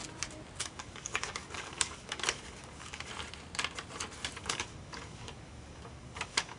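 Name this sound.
paper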